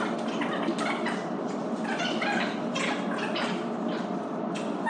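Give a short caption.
Squash rally practice: repeated sharp knocks of the ball off the racket, wall and floor, mixed with squeaks of sneakers on the wooden court floor.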